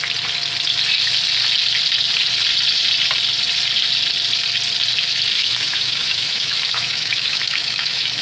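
Breaded chicken strips frying in a skillet of hot oil: a steady, loud sizzle.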